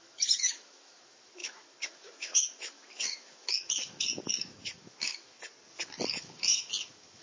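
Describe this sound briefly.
Pet lories chattering.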